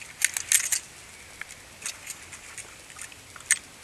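A few sharp metallic clicks about half a second in, and a single one near the end, from handling a Beretta M9 pistol held pointed at the ground.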